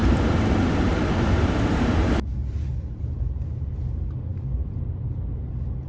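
A steady rushing noise inside a pickup truck's cab. About two seconds in it cuts suddenly to a quieter, steady low rumble of the Ford F-150 driving, heard from inside the cab.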